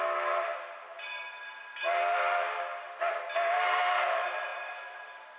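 Steam locomotive Edison's whistle blowing three blasts of about a second each, each one a chord of several steady tones.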